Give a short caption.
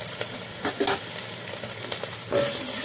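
Chopped onion and spices frying in hot oil in a metal pot, sizzling, while a metal spoon stirs and clicks against the pot.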